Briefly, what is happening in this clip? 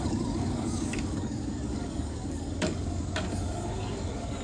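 Scale RC crawler truck driving over a dirt trail: its small electric motor and geared drivetrain whine while the tyres grind over dirt and leaves.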